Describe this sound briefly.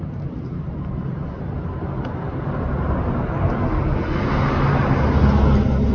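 A road vehicle passing by.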